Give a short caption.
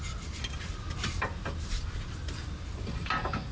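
Hands working an Airbag Man high-pressure air bag into a rear coil spring: rubber rubbing and scraping against the coils.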